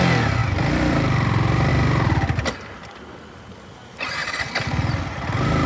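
Yamaha MT-15's 155 cc single-cylinder engine being started and revved on a nearly empty tank, running unevenly. It drops away about two and a half seconds in and picks up again a second and a half later: fuel starvation as the last of the petrol runs out.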